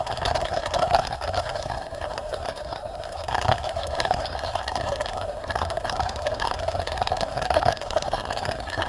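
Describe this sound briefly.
Mountain bike rolling fast downhill on a dirt and gravel track: tyres crunching over the surface, the bike rattling and knocking over bumps, with a steady mid-pitched buzz and wind on the microphone.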